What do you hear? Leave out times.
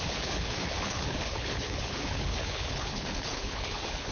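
Light rain falling: a steady hiss of rain with scattered ticks of single drops striking nearby surfaces.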